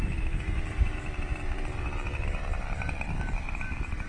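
Fox .45 glow engine of a model airplane running steadily at a distance with a thin, high whine, over a constant low rumble.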